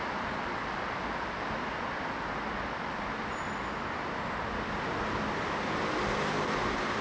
Sound effects > Vehicles
AMBPubl Cinematis FieldRecording TunnelAmbience Close
A deep, reverberant tunnel ambience dominated by heavy traffic rumble and passing vehicle lows. Recorded with a Zoom H1. --- The big Year-End Holiday discount is here. Get my entire discography at 90% off. Enjoy — and have fun!
ambience, car, cars, city, environmental, field-recording, low-end, passing, reverberant, rumble, traffic, tunnel, urban, vehicles